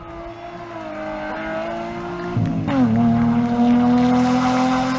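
Historic rally car's engine at high revs as the car comes at speed, its pitch climbing, then dropping sharply about two and a half seconds in. It then holds a steady high note, loud and close, as the car passes.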